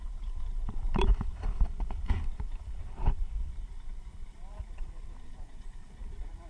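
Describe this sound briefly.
Low rumbling noise aboard a small fishing boat.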